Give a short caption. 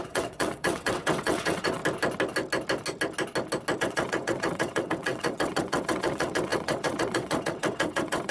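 Fast, steady metal-on-metal tapping: a Fiskars hatchet head striking the steel blade of a Cold Steel Bushman knife laid on a wooden block, cold forging a bent, rippled edge back straight.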